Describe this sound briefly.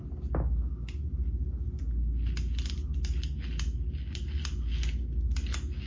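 Small clicks and taps of a hex driver and the plastic parts of an Axial RBX10 Ryft RC truck's two-speed gearbox being handled during reassembly.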